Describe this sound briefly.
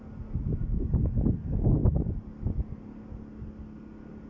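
Wind buffeting the microphone of a handheld phone carried along a street, over a steady low hum.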